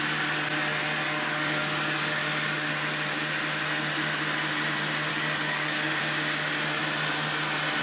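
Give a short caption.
Belt-driven wheat flour grinder and its 20 HP three-phase electric motor running.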